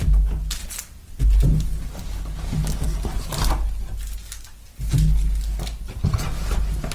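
Waxed-paper baseball card packs rustling and clicking as they are lifted out of a cardboard box by the handful and set down in stacks on a table, with a few dull thumps.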